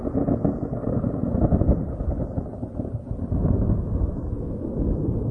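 Thunder rumbling in a long, low roll that swells about one and a half seconds in and eases off near the end.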